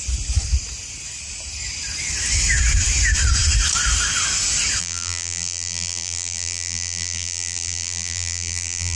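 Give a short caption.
Outdoor ambience at a wood cooking fire: a steady high-pitched drone with many small crackles and clinks.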